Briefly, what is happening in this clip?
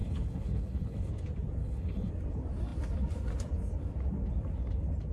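Steady low rumble of a moving passenger train heard from inside the carriage.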